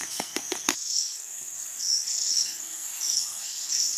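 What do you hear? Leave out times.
A steady, high-pitched insect chorus.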